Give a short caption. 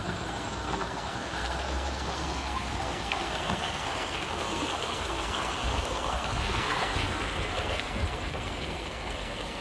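Creek water running steadily over sandstone, with faint voices of people in the background and a gusty low rumble of wind on the microphone.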